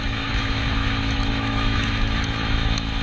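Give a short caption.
Yamaha Cygnus scooter engine running under way, its low pitch shifting a little with the throttle, under a steady hiss from wind and tyres on the wet road.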